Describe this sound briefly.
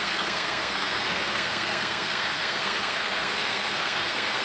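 Small spring-fed cascade of water pouring out of a cave and over rocks into a pool, making a steady, even rush and splash.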